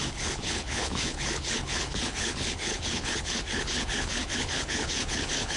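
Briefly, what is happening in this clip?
Bow drill friction fire: a wooden spindle spun in a wooden fireboard by fast, even back-and-forth bow strokes, making a rhythmic wood-on-wood rasp. The strokes grow louder as the spindle bites in and the hearth starts to smoke.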